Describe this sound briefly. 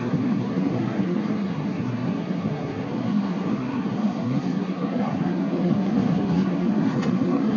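JR 719 series electric train running at speed, heard from inside the passenger car: a steady rumble of wheels on rail, with a faint thin whine that comes and goes.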